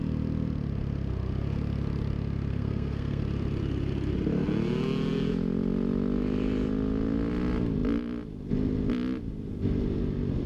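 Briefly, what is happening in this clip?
Dirt bike engine heard from the rider's helmet, running hard with its revs repeatedly climbing and dropping back as it is ridden along a dirt road.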